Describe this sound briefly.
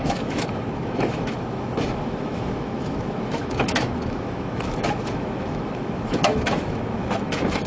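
Windstorm and road noise heard from inside a moving car: a steady, loud rush of wind buffeting the car.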